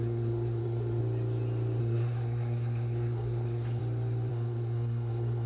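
A steady low hum with a few held tones above it, the upper tones shifting slightly about two and a half seconds in.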